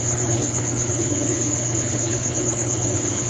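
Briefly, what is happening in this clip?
Crickets trilling steadily and high-pitched.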